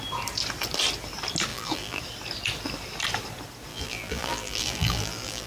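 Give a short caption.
Close-up eating sounds: a hand squishing rice and tilapia fish-head curry together on a steel plate, and a man chewing with wet mouth clicks and crunches. It comes as scattered short clicks and crackles with a few sharper snaps.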